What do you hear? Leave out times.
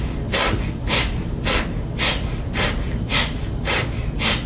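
Alternate-nostril Kapalabhati breathing.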